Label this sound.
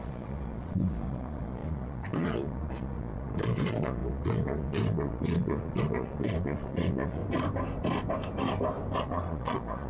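scissors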